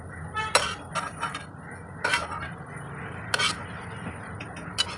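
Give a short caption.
Metal spoon clinking against a wire skimmer and the frying pan about a dozen times, at irregular intervals, while fried bread slices are scooped out of hot ghee, over a low steady hiss.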